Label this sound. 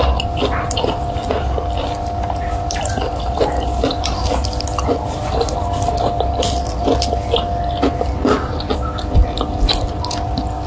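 chewing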